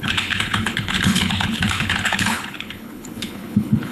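Fast typing on a computer keyboard: a dense run of key clicks for about two and a half seconds, then a few scattered clicks. Near the end come two quick low thumps.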